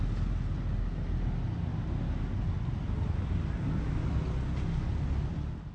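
Wind buffeting the microphone, a low uneven rumble over outdoor street background noise, fading out to silence near the end.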